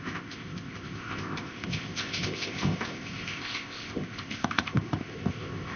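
Rustling and clicking handling noises over a low steady hum in a meeting room, scattered at first and thicker from about one and a half seconds in.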